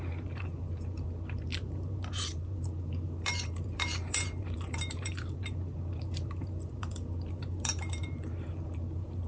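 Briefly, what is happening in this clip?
A person eating instant noodles with chopsticks from a small bowl: quiet chewing and mouth noises, with scattered sharp clicks throughout. A steady low hum runs underneath.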